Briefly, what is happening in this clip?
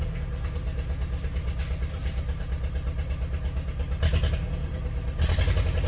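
Heavy logging machine's engine idling with a steady, even throb.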